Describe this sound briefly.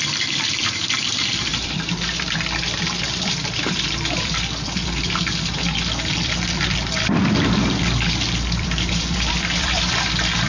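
Whole fish frying in hot oil in a wok.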